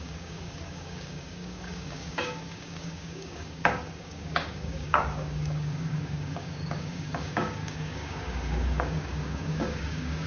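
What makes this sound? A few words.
frying pan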